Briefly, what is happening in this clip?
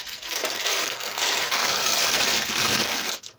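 Striped paper wrapping crinkling and rustling as it is unfolded and pulled apart by hand to unpack a package.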